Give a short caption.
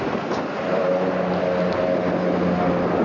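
Diesel locomotives of a departing freight train working out of sight.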